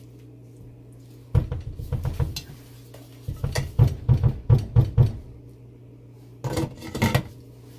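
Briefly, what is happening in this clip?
Silicone spatula knocking and scraping against a stainless steel cooking pot of thick hot-process soap batter.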